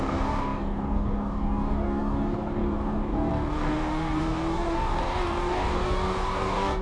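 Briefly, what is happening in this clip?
Supercharged 6.2-litre HEMI V8 of a six-speed manual Dodge Challenger Hellcat, heard from inside the cabin while lapping a race track.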